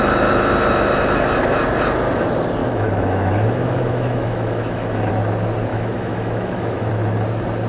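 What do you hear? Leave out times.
SIN R1 GT4 race car's V8 heard from inside the cockpit, its revs slowly falling as the car slows.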